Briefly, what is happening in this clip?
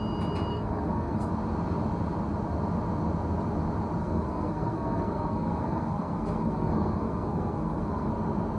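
Steady rumble of a RegioPanter electric multiple unit running at about 100 km/h, heard from inside the driver's cab: wheels on rail and running gear.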